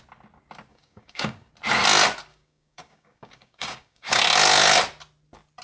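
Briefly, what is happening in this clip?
Cordless impact wrench hammering the sway bar bracket fasteners tight.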